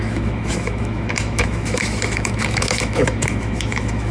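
A paper receipt crinkling and tearing in someone's hands: a run of irregular sharp crackles and clicks, thickest in the middle.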